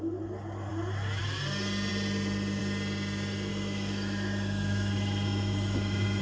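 Industrial sewing machine motor starting up: its whine rises in pitch for about a second and a half, then runs steady over a constant hum.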